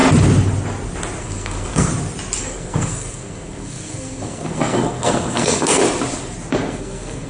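Scattered light knocks and clicks, about seven, spread over several seconds with quiet between them. They come from handling a corded reciprocating saw, its power cord and its plastic carry case.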